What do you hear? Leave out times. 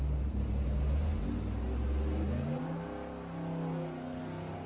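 Supercharged 427-cubic-inch LS V8 with a 3.0-litre Whipple supercharger, loud under load on an engine dyno during a pull.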